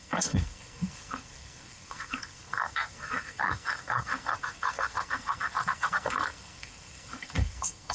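Small RC servo whirring in a quick run of short stuttering bursts, about five or six a second for some four seconds. A few sharp clicks and knocks come before and after.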